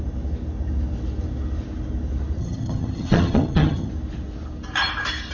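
Two sharp knocks about half a second apart in a kitchen, then a brief rush of noise near the end, over a steady low hum.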